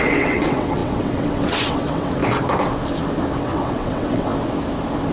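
A watercolour brush rubbing and dabbing in a plastic palette's mixing well, rewetting the paint mixes, with a light knock about half a second in as brushes and palette are handled.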